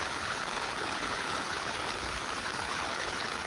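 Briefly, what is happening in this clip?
Steady monsoon rain falling, a dense even patter of drops with no let-up.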